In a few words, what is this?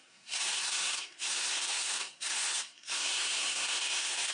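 aerosol spray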